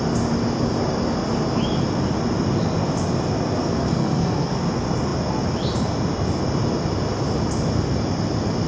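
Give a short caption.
Steady high-pitched insect chorus droning without a break.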